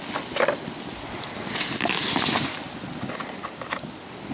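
A hand works in a plastic bucket of water, lifting out cooled stones used for stone boiling the water, with small splashes and knocks of stone. About two seconds in there is a louder burst of noise.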